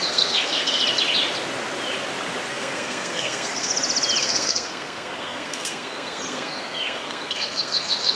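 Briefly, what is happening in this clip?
Shallow forest stream running steadily.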